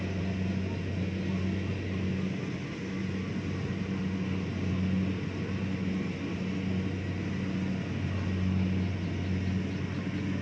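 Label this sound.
combine harvester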